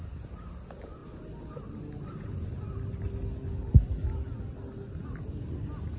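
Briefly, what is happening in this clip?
Cicadas droning steadily in the park trees, a continuous high shrill. Underneath are low thumps from walking.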